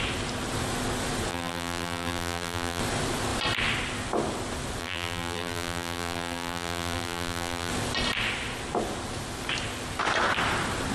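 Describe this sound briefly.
Snooker balls clicking during play.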